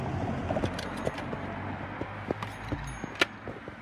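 A road vehicle's engine running steadily, which fades out about three seconds in, with scattered clicks from footsteps on the crossing surface.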